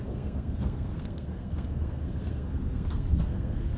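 Wind rumbling steadily on the microphone over water lapping at a small boat, with a few faint ticks.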